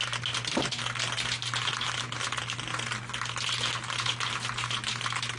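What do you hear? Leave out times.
Aerosol spray-paint cans being shaken hard, the mixing balls rattling rapidly inside.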